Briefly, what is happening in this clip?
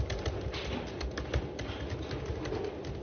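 Typing on a MacBook laptop keyboard.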